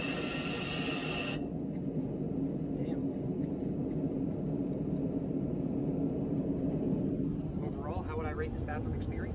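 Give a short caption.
Steady airliner cabin drone heard inside the aircraft lavatory, with two stretches of rushing hiss.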